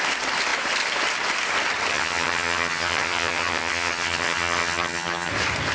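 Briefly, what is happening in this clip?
Theatre audience applauding.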